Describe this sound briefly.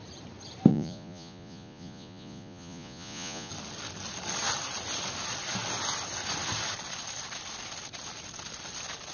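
Flour and water being mixed and kneaded into dough in a glass bowl by a hand in a thin plastic glove.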